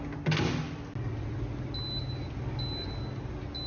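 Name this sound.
air fryer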